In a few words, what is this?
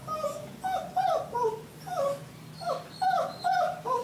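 dog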